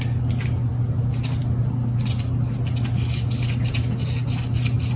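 Small skate-wheel-style herb grinder being twisted by hand, with faint, irregular scratchy crackles as cannabis flower is ground inside. A steady low hum runs underneath.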